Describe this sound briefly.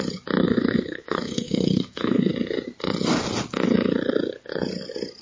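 Tortoiseshell cat purring steadily.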